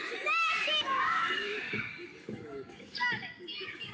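Children's shouts and chatter in a gymnasium, with two short high-pitched squeals, one about half a second in and one just after three seconds.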